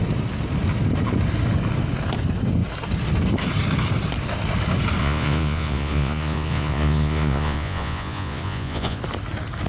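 Wind buffeting the microphone over the low rumble of a slowly moving car, recorded through its open window, with gusty swells in level and a few faint clicks.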